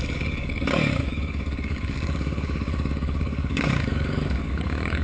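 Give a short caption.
KTM single-cylinder off-road motorcycle idling, with a few sharp knocks.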